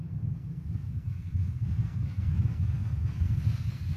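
Low, uneven rumble of background noise in a large, crowded church, with no clear single source standing out.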